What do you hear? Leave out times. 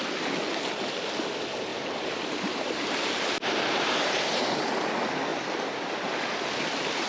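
Sea surf washing against a rocky shore, a steady rushing noise that swells and eases slightly.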